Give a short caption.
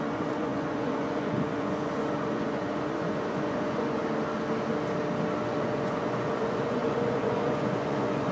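Flying Scotsman, an LNER A3 three-cylinder steam locomotive, rolling slowly into the platform tender-first.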